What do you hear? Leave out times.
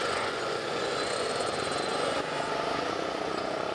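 A CC 201 diesel-electric locomotive running steadily as it shunts past with a rake of passenger coaches, a loud, continuous engine and rail noise.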